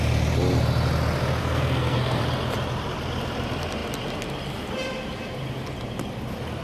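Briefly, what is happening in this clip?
Road traffic.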